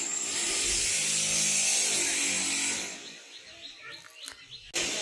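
A small motor hums steadily with a high hiss, fading out about three seconds in; a single sharp knock comes near the end.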